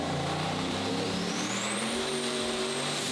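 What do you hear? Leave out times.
Turbocharged Chevrolet pickup engine revving hard under load while strapped down for a dyno tune.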